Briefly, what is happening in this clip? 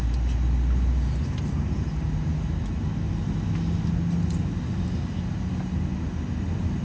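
Cabin noise inside an Airbus A319: a low, steady rumble from the CFM56 engines and airframe at low power, its low hum stepping slightly in pitch now and then.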